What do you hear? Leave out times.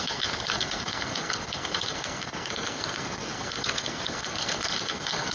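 Computer keyboard being typed on in quick, irregular keystrokes, faint.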